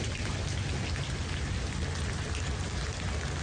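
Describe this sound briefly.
Steady rain falling, with scattered faint raindrop ticks.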